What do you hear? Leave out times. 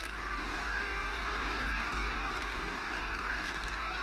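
Automatic car wash with rotating brushes scrubbing over the car's bodywork while water sprays on it.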